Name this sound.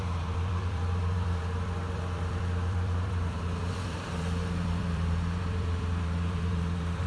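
skid-steer loader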